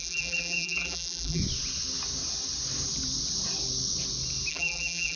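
Steady high insect chorus, with a bird singing a short wavering phrase twice, near the start and again about four and a half seconds in, and a single sharp click just before the second phrase.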